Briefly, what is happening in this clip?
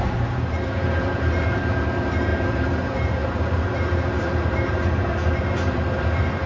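Amtrak passenger train running on the rails: a steady rumble with wheels clacking rhythmically over the track.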